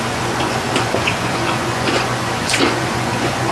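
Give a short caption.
Close-miked eating sounds of crispy fried fish fillet being bitten and chewed: scattered crisp crunches and wet mouth noises, over a faint steady hum.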